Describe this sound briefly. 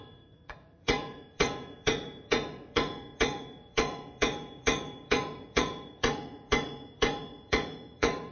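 Hammer striking the steel lower control arm of a 2012 Ford Escape, each blow ringing metallically. A few scattered strikes come first.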